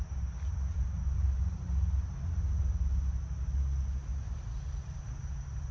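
Low rumble of traffic crossing the road bridge overhead, swelling through the middle and easing off near the end, over a thin steady high hum of insects.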